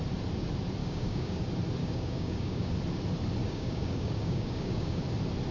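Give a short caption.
Steady, loud rumble of tyre, wind and engine noise inside a car's cabin at highway speed, with no clear rise or fall in engine pitch.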